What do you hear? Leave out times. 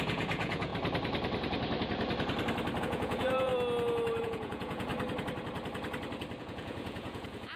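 A boat engine running steadily with a rapid, even knocking beat.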